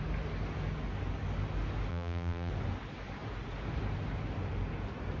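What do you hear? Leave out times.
River cruise boat under way: its engine runs with a steady low hum beneath a constant rush of water and wind noise.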